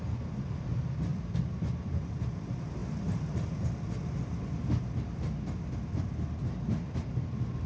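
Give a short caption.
Boeing 787 on its takeoff roll, heard from the flight deck: a steady low rumble of engines and wheels on the runway, with irregular thumps and clicks as the gear runs over the pavement.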